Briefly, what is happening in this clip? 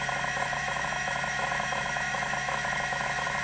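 TEAC SD-510 10 MB MFM hard drive seeking continuously during a random access test: a fast, irregular chatter from its band stepper actuator stepping the heads, over the drive's steady hum and whine.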